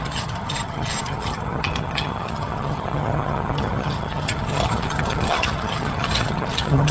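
Hand socket ratchet clicking in irregular runs as bolts on a front drum brake backing plate are worked loose, with one sharper clack just before the last two seconds. A low steady hum starts near the end.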